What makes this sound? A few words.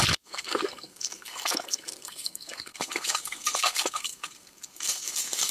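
footsteps in water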